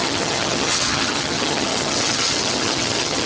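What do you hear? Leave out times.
Steady machine noise of a car-body press shop, where large sheet-metal stamping presses run, with a few sharp knocks along the way.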